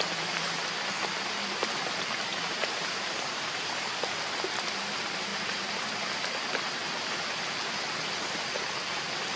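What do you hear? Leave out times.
Steady hiss of light rain falling on forest leaves, with scattered small ticks of drops.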